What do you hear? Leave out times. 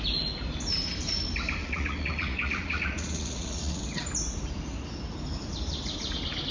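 Several wild songbirds singing and calling, with overlapping whistled phrases, trills and short chirps, over a steady low background rumble.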